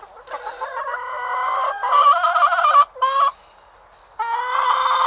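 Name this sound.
chicken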